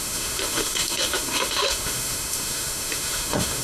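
Handling noises: scattered soft rustles and small clicks as food packaging and items are picked up and moved, with one sharper click about three and a half seconds in.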